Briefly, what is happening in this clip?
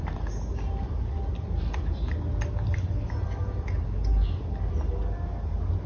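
Baby macaque eating porridge from a metal spoon: faint chewing and mouth smacking with scattered small clicks of the spoon, over a low steady hum.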